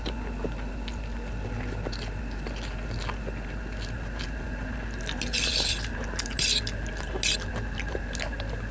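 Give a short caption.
Close-up mouth sounds of eating vegetable chow mein noodles: wet chewing with several short, loud slurps of noodles being sucked in.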